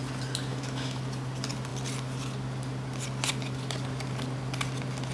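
Trading cards being handled and flipped through by hand: faint rustles and light clicks of card edges, the sharpest about three and a half seconds in and near the end, over a steady low hum.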